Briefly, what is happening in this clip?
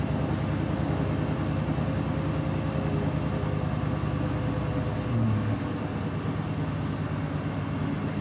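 Beko WTK104121W front-loading washing machine on its spin cycle, the drum spinning at speed with a steady motor whine over a low hum.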